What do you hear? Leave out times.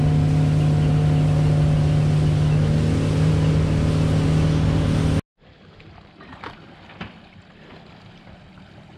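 Outboard motor on an aluminum North River boat running at speed, heard on board with wind and water rush.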